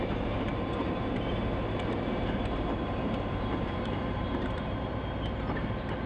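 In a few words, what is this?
train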